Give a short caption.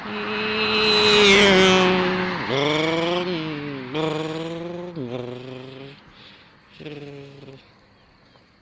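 A truck passes close by.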